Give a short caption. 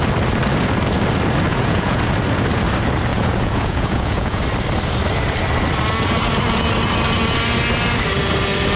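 A 125cc two-stroke shifter kart engine at racing speed, its pitch climbing steadily through the gears as it accelerates, with a low rumble of wind buffeting the microphone.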